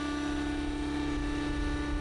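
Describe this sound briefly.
Radio-controlled scale Hughes 500 helicopter in flight, its engine and rotors running loud and continuous.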